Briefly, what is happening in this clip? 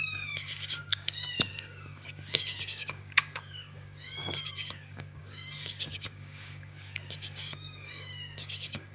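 Very young kittens mewing over and over, thin high-pitched calls that rise and fall, some in quick runs, with a few sharp clicks of handling.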